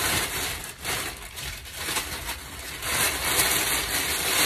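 Packaging rustling and crinkling as a bag is unwrapped and handled, dipping about a second in and growing louder again near the end.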